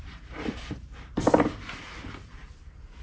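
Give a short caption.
Paperback manga volumes being handled and shelved: faint rustling.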